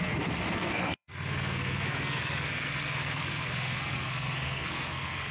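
Steady low mechanical hum over a background hiss, cut off by a brief drop to silence about a second in, then carrying on unchanged.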